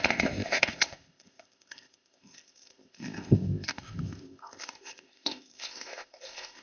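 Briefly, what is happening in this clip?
Potato snack chips crunched and chewed up close, with sharp cracks at an irregular pace.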